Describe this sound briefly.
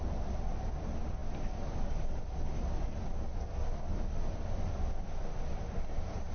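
Steady low drone of a Volvo B11R bus's inline-six diesel and road noise heard from inside the cabin at highway speed. A horn sounds over it.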